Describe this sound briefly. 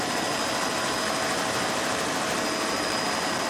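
Helicopter in flight heard from inside the cabin: a loud, steady rotor and engine noise with constant whining tones above it.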